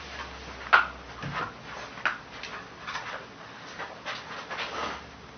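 Jack Russell terrier playing with a knotted rope tug toy on carpet: irregular soft scuffs, rustles and small knocks from paws and toy, the sharpest about a second in.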